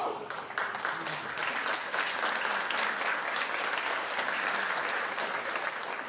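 Audience applauding, breaking out suddenly and holding strong throughout.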